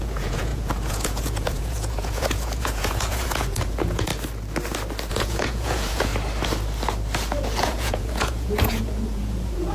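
Crinkling and crackling of paper craft material being handled and crumpled while making a paper squishy: a rapid, irregular run of small sharp crackles that stops about a second before the end.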